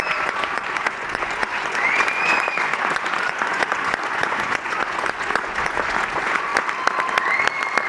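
Theatre audience applauding steadily, with many hands clapping and a few voices whooping above the clapping near the start, about two seconds in and near the end.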